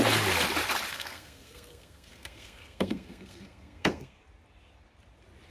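A loud splash of water lasting about a second and a half, followed by a few sharp knocks about a second apart.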